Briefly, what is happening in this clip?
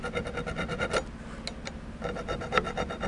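Small hand tool scraping and rasping on a threaded steel chamber sleeve held in a vise.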